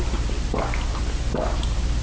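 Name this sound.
drinking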